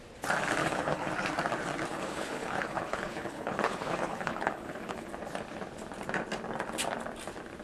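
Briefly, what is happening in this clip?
A cat scratching and treading on a corrugated cardboard scratcher pad.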